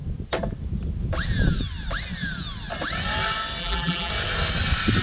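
Cordless circular saw cutting a rough-cut 2x8 plank. It starts with a few short whines that fall in pitch, then runs steadily with a high whine through the cut from about two and a half seconds in.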